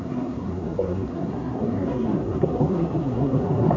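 Wooden rolling pin rolled over a wet strip of papyrus pith on a board, a low, steady rumble with a few faint clicks, pressing the water out of the strip.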